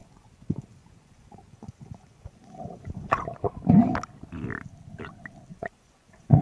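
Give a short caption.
Underwater sound picked up through a camera housing during spearfishing: irregular muffled knocks, clicks and rumbles from the diver's speargun and gear.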